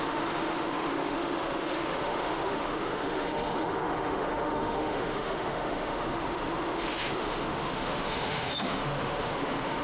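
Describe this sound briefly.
The five-cylinder turbodiesel engine of a 1998 Mercedes Sprinter 312D, idling steadily with a few small clicks.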